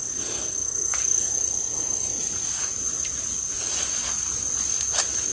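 A steady, unbroken high-pitched insect trill from crickets or similar field insects, with a few faint clicks.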